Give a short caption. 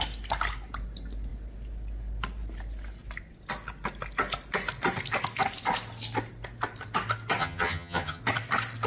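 Water splashing and dripping in bursts with short pauses between, the sound of water poured or run into a sink or basin.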